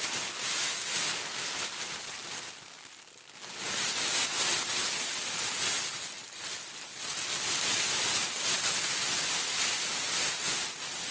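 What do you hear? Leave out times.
Hands stirring and digging through a bed of small white foam beads.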